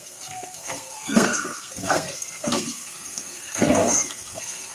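Potato pieces, green chillies and curry leaves deep-frying in hot oil in a kadhai: a steady sizzle with four louder surges of bubbling and sputtering, the last and longest about four seconds in.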